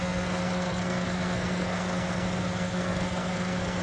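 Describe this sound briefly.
2006 Honda Civic's engine idling steadily under the open hood, a constant hum with no change in pitch.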